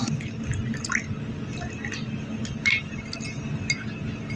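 Metal spoon stirring a wet spice paste in a glass bowl: soft squishy scraping with a few sharp clinks of the spoon against the glass, the loudest about three seconds in.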